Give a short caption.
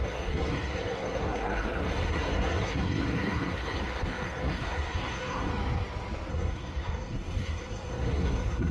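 Iveco 72C17 refrigerated truck running.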